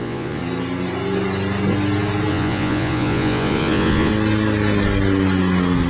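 Antique Emerson 16-inch oscillating electric fan running: a steady motor hum and blade whir whose pitch rises and falls slightly, getting louder toward the end.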